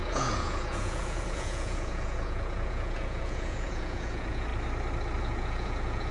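Scania P380 truck's inline-six diesel idling steadily, heard from inside the cab, with a short hiss about half a second in.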